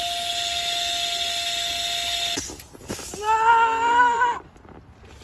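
Small electric air pump running with a steady hum and hiss as it inflates a beach ball, cutting off suddenly about two and a half seconds in. Then comes a loud, high-pitched drawn-out "ah!" from the person holding it, the loudest sound here.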